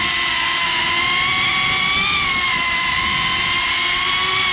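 GEPRC CineLog 35 FPV drone's motors and propellers whining steadily, the pitch rising slightly about two seconds in and dipping near the end as the throttle changes, over a rough low rumble.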